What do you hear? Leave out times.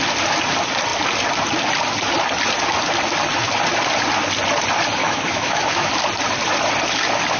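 Water pouring steadily onto the blades of a waterwheel: a continuous rush of falling water with fine splashing and trickling, even throughout.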